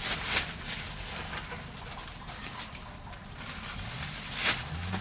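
Paper and a plastic bag of chopped chicken rustling and crinkling as they are handled for wrapping. There are sharp crinkles about half a second in and again near the end, with quieter rustling between.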